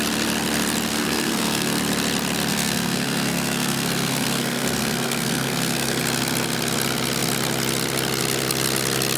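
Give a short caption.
P-51D Mustang's Packard V-1650-7 Merlin V12 and propeller running steadily at a constant low-power setting.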